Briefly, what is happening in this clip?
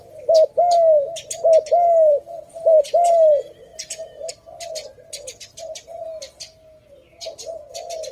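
Spotted dove cooing: several bursts of rolling, arched coos with pauses between them.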